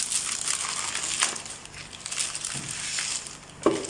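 Thin clear plastic bag crinkling and rustling irregularly as hands handle it and slide a paper instruction manual out of it.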